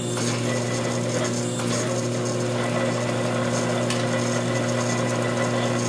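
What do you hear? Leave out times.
Forging press's hydraulic pump and motor humming steadily, with a few scattered knocks and scrapes of tongs and scale as a hot wootz steel ingot is pressed and turned between the dies.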